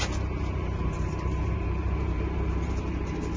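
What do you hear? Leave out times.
Steady low engine and road drone inside a motorhome cabin, with a faint thin whine and scattered sharp clicks and rattles from the fittings.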